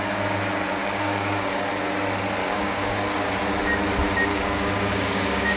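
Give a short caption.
Multirotor agricultural spraying drone hovering close by, its propellers making a steady hum of several mixed pitches.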